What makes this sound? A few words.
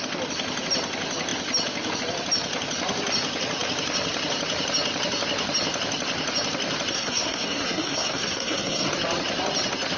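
engine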